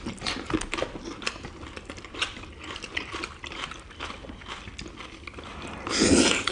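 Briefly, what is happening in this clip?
Close-up eating sounds of several people: chewing and crunching, with small clicks of chopsticks and bowls throughout.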